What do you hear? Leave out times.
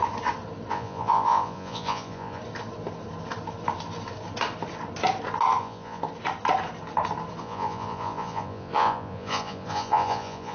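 An old toothbrush scrubbing the hard plastic trap parts of a bathroom floor drain. The pieces give irregular clicks and knocks as they are handled and turned over, over a faint steady hum.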